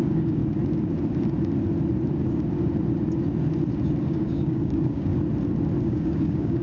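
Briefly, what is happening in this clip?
Steady, unchanging drone inside the cabin of a Boeing 737 in flight: its two CFM LEAP-1B turbofan engines and the air rushing past the fuselage, with most of the sound deep and low.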